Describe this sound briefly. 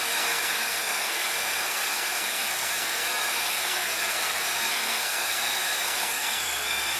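Cat Power 1200 corded circular saw running unloaded with a steady high whine, test-run after a repair of its motor's brush cover.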